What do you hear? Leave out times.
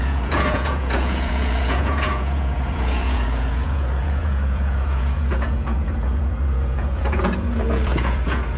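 Hitachi tracked excavator's diesel engine running steadily under digging load, with a hydraulic whine that comes and goes as the boom and bucket move.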